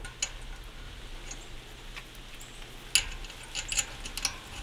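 Scattered faint clicks and taps of the cart's steel handle and coupler parts being handled, the loudest just after three seconds in.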